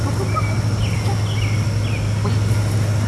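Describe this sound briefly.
Backyard ambience.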